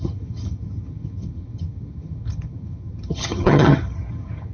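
Soft handling noise of insulated wire being wound by hand around a short plastic pipe coil former, with one sharp knock about three and a half seconds in.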